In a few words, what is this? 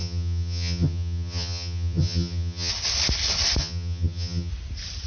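toilet paper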